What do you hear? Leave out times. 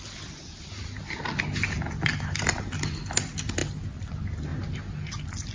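Cat crunching dry treats and pawing at a plastic treat puzzle board: faint, scattered small clicks and crunches over a low steady hum.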